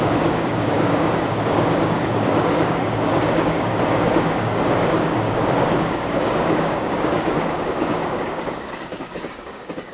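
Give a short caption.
EF66 electric locomotive hauling a long JR Freight container train across a girder bridge: a steady rumble with a rapid clickety-clack of wheels over rail joints.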